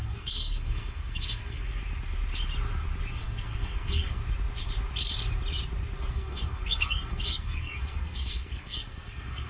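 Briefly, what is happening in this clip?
Canaries giving short, scattered chirps and calls, a few at a time, over a steady low rumble.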